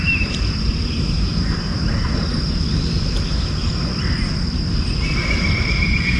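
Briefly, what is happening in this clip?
Open-air lake ambience: a low steady rumble under a thin, steady high-pitched tone.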